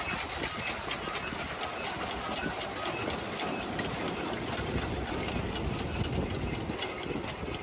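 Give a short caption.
McCormick-Deering threshing machine running empty under belt drive on a test run: a steady mechanical clatter of its shafts, pulleys, chains and shakers, with many small rapid knocks and rattles.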